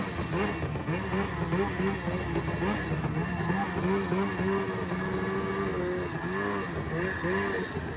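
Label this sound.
snowmobile engine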